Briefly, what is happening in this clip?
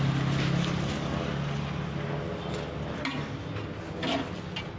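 Street traffic.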